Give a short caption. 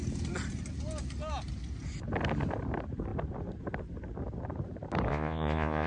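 A small mini truck's engine running as it drives over a collapsed metal tent frame, with the frame scraping and clattering under its wheels. People's voices follow later.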